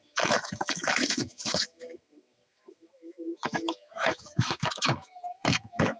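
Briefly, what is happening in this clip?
Cardboard trading-card boxes and wrapped packs being handled by hand: a run of short taps, scrapes and rustles as packs are pulled out and set down.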